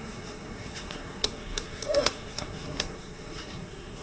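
Kitchen knife slicing raw boneless chicken breast on a wooden cutting board: several light, irregular clicks as the blade meets the board, over a faint steady hum.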